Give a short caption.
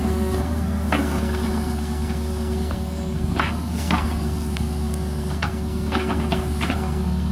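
Engine of a small earthmoving machine running steadily while its steel blade pushes loose soil back into a trench, with scattered metallic clanks and knocks.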